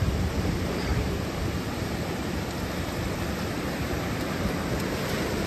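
Gulf surf washing onto the beach: a steady rushing noise with a heavy low rumble.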